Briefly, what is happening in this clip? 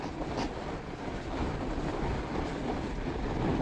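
Fat-tyre bike riding over packed snow: a steady low rumble of the wide tyres and wind on the microphone, with scattered clicks and rattles from the bike.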